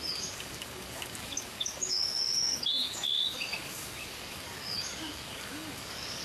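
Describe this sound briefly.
Tropical jungle night ambience.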